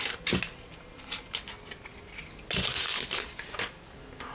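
Crinkling of a booster-pack wrapper and rustling of trading cards being handled, in short bursts: a few near the start, a louder cluster about three seconds in.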